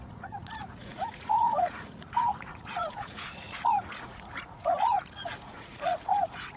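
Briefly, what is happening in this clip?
Swans calling: a dozen or so short honking calls at irregular intervals, one bird or a few answering each other, over faint outdoor background noise.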